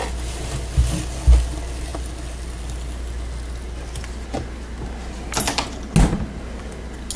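Rustling and crackling of wood-shaving bedding as a boa constrictor coils around a thawed rat it has just struck. There are a couple of soft thumps early on and a cluster of sharp knocks about five and a half seconds in, the loudest near the end.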